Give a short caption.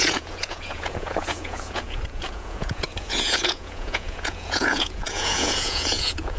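Eating sounds: utensils scraping and clicking against the dishes, with slurping and chewing in short noisy bursts, over a steady low wind rumble on the microphone.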